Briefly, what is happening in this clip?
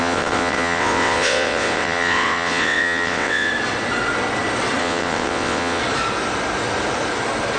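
Steady industrial din of a glassworks shop floor, furnace and machinery noise.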